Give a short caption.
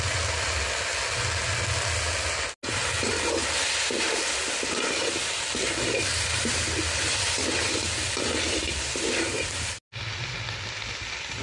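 Chicken pieces sizzling as they fry in a metal kadai, with a metal spatula scraping and stirring them in quick repeated strokes that come in spells.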